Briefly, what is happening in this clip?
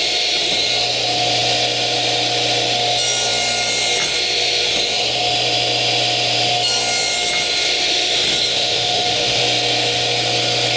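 Radial arm saw running steadily while its blade makes repeated shallow cross passes through plywood, nibbling out a half-depth lap joint.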